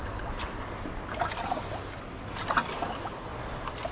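Small waves lapping and slapping against a boat hull, in short clusters of splashes over a steady low rumble.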